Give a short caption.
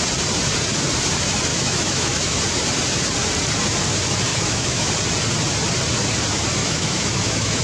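Steady rushing, hiss-like outdoor noise.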